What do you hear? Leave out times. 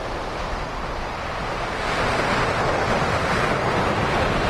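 Ocean surf breaking on a sandy beach.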